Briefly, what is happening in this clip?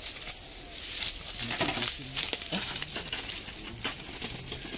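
Steady high-pitched drone of forest insects.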